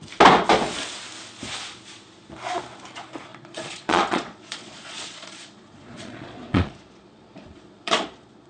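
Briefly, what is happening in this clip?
Wooden kitchen drawers and cupboard doors being pulled open and knocked shut, a string of sharp knocks spread through.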